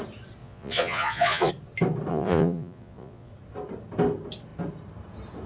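Wet hand sharpening of a yanagiba sashimi knife on a whetstone: a few short bursts of water splashing and the blade scraping on the wet stone, loudest about half a second in, then fainter.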